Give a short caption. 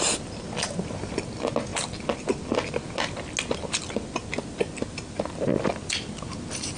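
Close-miked biting and chewing of a spicy fried chicken wing.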